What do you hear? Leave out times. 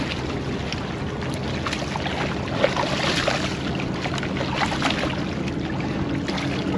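A hooked red drum thrashing and splashing in shallow water against the rocks.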